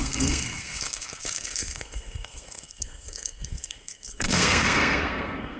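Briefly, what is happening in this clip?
Gold willow canister firework shell fired from a mortar.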